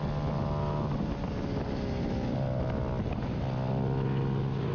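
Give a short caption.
Several small 90 cc pitbike engines running at high revs during a race, overlapping at different pitches, with the pitch dropping and climbing again a few times.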